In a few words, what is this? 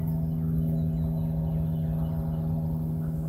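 hum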